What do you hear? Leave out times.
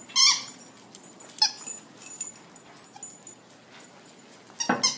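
Dogs playing together with a few short, sharp barks.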